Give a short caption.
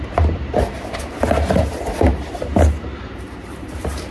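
Handling of a small cardboard engine box: flaps rustling and rubbing as it is opened and the foam inserts are pulled out.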